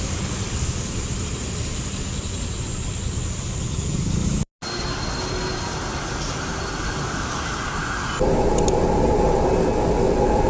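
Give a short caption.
Riding pillion on a motorcycle taxi in city traffic: wind on the microphone over the motorcycle's engine and the surrounding cars.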